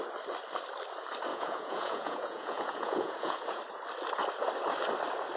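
Water splashing and churning from a swimmer's arm strokes and kicks, a steady run of small splashes that grows louder as the swimmer comes close.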